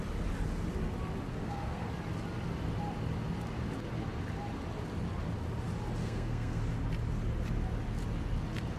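Street ambience in midtown Manhattan during a snowstorm: a steady low city rumble.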